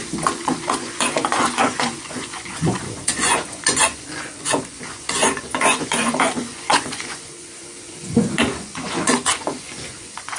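A spoon stirring and scraping in a small metal pan, clinking against it at an irregular pace, while sliced almonds and cloves fry in ghee with a light sizzle. The stirring pauses briefly about seven and a half seconds in.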